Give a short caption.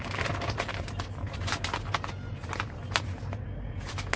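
Plastic bag of shredded cheese crinkling in quick, irregular crackles as it is squeezed and shaken out, over a low steady hum.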